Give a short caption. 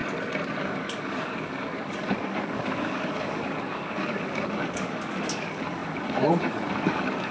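Steady, indistinct chatter of a group of people talking in a room, with no single voice standing out.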